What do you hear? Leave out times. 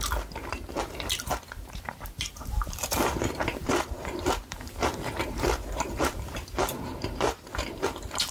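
Close-miked eating: crisp crunching and chewing of batter-fried red peppers (gochu-twigim), with many sharp irregular crunches.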